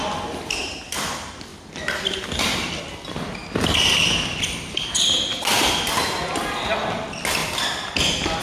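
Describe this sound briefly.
Badminton rally: rackets striking the shuttlecock in irregular sharp cracks, with footsteps on a wooden court floor and voices carrying through a large hall.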